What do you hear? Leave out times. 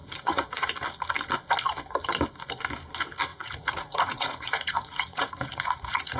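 Close-miked wet chewing of seafood.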